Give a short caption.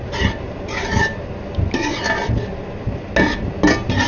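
A metal spoon stirring thick chana dal in a stainless-steel pot, scraping against the pan.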